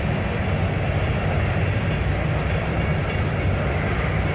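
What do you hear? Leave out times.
A freight train's covered hopper cars rolling over a railroad bridge: a steady low rumble of steel wheels on the rails.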